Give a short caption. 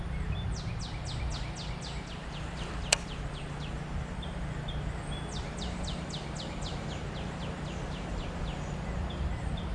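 Wind buffeting the microphone as a steady low rumble, with several bursts of rapid, high ticking and a couple of single sharp clicks over it.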